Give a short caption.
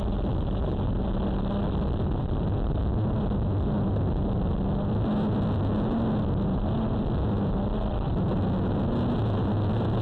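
Blade 350 QX2 quadcopter's electric motors and propellers buzzing loudly on the onboard camera's microphone in flight.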